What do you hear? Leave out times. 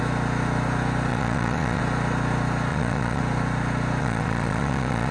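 13-horsepower engine of a high-pressure sewer jetting machine running steadily while driving the jetting pump, which puts load on the engine.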